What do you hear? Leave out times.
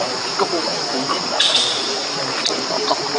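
Steady high-pitched drone of forest insects.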